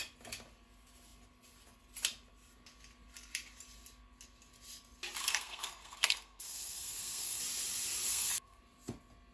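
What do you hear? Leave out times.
Kitchen handling sounds: sharp clicks and clatters as dry spaghetti is shaken out of a glass canister into a plastic microwave pasta cooker.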